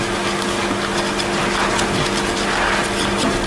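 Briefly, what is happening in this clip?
Hamster scrabbling its way into a tube on a hard floor: faint scratching and light taps.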